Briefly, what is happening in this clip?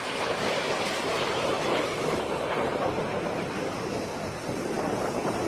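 Jet fighter flying past, its engines a loud, steady rushing noise.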